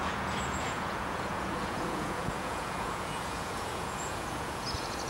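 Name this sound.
bird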